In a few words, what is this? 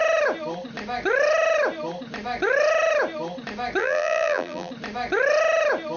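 human voice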